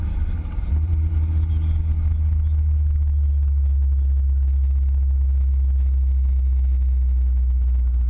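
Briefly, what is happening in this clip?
Lotus Exige S supercharged four-cylinder engine heard from inside the car, running at low, steady revs with a deep hum. The pitch drops slightly a couple of times before settling, as when the car is cruising gently rather than being driven hard.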